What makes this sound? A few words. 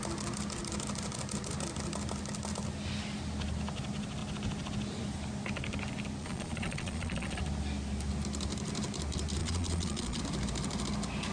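computer keyboard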